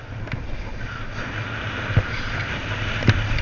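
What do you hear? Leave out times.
Edges scraping and carving over packed snow on a fast downhill run, the hiss swelling and fading with each turn, over a steady rumble of wind on the microphone.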